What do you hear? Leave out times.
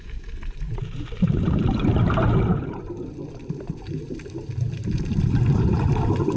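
Scuba diver's breathing heard underwater.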